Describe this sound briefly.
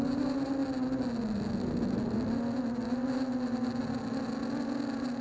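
ZMR 250 mini-H quadcopter's 1804 2400kv brushless motors and 6x4.5 propellers buzzing in flight, heard from its onboard camera. The pitch rises and falls as the throttle changes, over a hiss of rushing air.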